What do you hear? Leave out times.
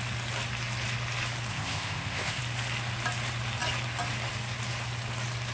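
Marinated pork neck sizzling as it stir-fries in a pan, with metal tongs clicking against the pan as the pieces are turned.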